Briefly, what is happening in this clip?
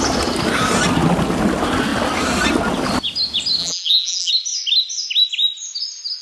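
Birds chirping in three runs of quick, high notes.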